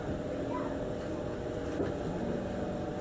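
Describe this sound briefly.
Singapore MRT train heard from inside the car.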